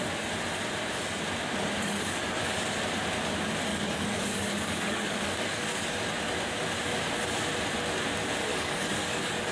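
Large band sawmill running, a steady mechanical noise with a constant hum underneath.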